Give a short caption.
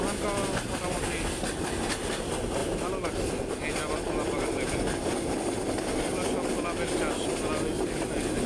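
Train running along the track, heard from inside a passenger carriage: a steady rumble with wheel clatter.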